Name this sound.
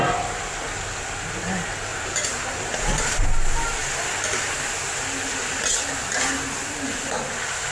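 frying pan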